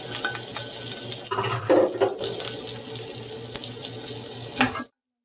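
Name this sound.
sizzling butter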